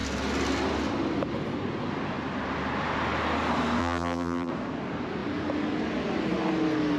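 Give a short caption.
Road traffic passing close by on a multi-lane city road: cars swell and fade one after another several times, their engine notes sliding in pitch as they go past.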